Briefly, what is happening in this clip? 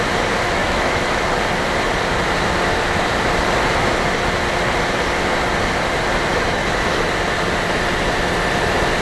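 Steady rushing noise of an RC plane in flight, heard from its onboard camera: the Dynam Hawk Sky's electric motor and propeller running at constant speed with wind over the microphone, a few faint steady tones within it.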